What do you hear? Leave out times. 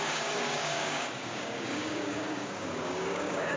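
Engines of several dirt-track sport modified race cars running hard as the pack goes by, their pitch rising and falling as the drivers work the throttle through the turns.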